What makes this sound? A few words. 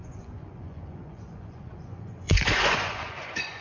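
suppressed rifle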